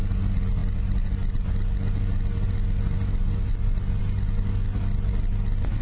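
Car engine and tyre noise heard from inside the cabin while cruising at speed: a steady low hum with road rumble.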